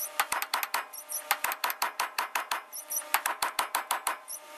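Rapid hammer blows on steel, about five or six a second, each with a short metallic ring: a big hammer knocking at a driveshaft yoke jammed in a 4L70E transmission's tail shaft to drive it out.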